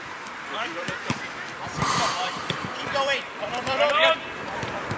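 Footballers shouting to each other during five-a-side play, their calls loudest about four seconds in, with the thuds of a football being kicked on artificial turf and a sharp knock just before one and a half seconds in.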